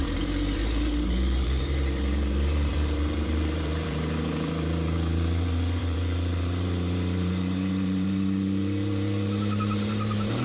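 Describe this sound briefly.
Cummins diesel pickup truck engine under hard acceleration, its note climbing and dropping back in steps.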